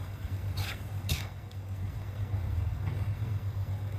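Slotted spatula stirring chicken and water spinach in a non-stick wok, with two short sharp scrapes against the pan about a second in, over a steady low hum.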